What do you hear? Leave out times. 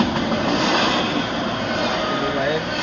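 Double-stack intermodal freight train rolling past.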